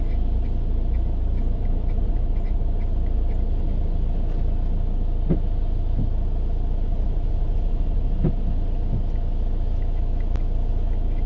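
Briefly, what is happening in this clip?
Car cabin noise.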